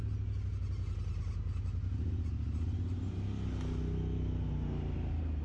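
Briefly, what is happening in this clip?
Side-by-side UTV engine running on the trail, its revs rising and falling again and again under a steady low rumble.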